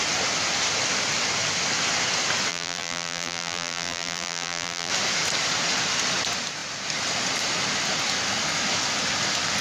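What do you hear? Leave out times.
Heavy monsoon rain pouring down as a dense, steady hiss, with scattered small drop ticks.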